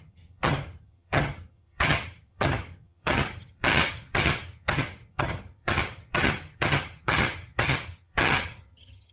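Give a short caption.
Claw hammer striking a chocolate-coated ice cream bar on a plastic cutting board, about two dozen sharp blows that crush the bar and crack its chocolate coating.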